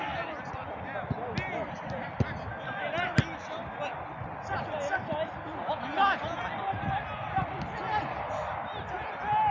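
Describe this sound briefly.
Indistinct shouts and calls of footballers overlapping across several pitches, with occasional short thuds of a football being kicked.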